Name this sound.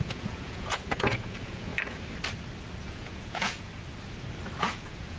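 knocks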